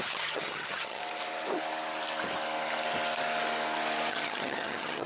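A passing small motorboat's engine running steadily with several even pitches, coming in about a second in and dropping away near the end. Kayak paddle strokes splash now and then.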